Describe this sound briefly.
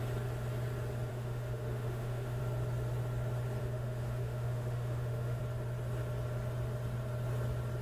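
Heavy truck-type rotary snow blower running steadily under load, a constant low engine drone with a few fixed higher tones.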